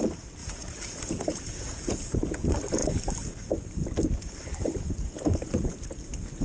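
Wind buffeting the microphone and sea water lapping against a kayak hull, with irregular low thumps several times a second over a steady hiss.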